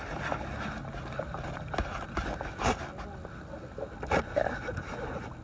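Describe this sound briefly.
Handling noise from a spinning rod and reel being cranked while fighting a hooked striped bass.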